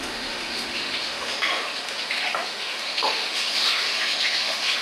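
Battered shrimp sizzling and crackling in hot oil in an iron wok as they are oil-blanched, with a sharper crack about three seconds in.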